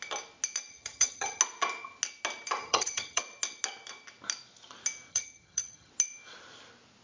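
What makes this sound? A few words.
stirring rod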